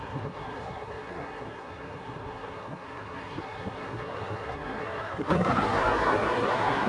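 Wind buffeting the microphone over the distant roar of a Boeing 757-200's jet engines on approach. About five and a half seconds in, the noise jumps suddenly louder.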